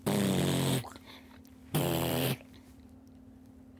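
A man imitating car-audio subwoofer bass hits with his mouth: two loud, buzzing blasts, each under a second, about a second and a half apart.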